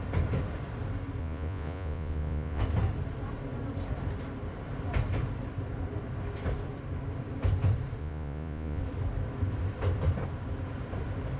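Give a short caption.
Tsugaru 21 diesel railcar running on single track, heard from inside the cab: a steady low engine and running rumble.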